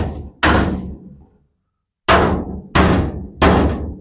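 Sharp metal knocks with a short ringing decay after each, six in all: two, a pause of about a second and a half, then four in a steady run. The knocks come from a hammer driving a scraper to chip old, hardened seam sealer out of the rusted floor seam of a Chevrolet C10 cab.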